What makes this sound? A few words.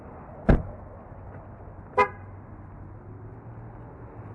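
car door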